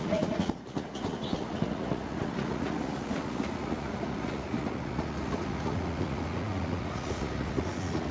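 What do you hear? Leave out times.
High Speed Train rolling slowly past along a platform: the coaches' wheels rumble and clatter first.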